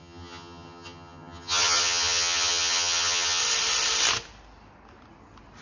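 Cordless power tool running at one steady speed for about two and a half seconds, then stopping abruptly, after a couple of light knocks.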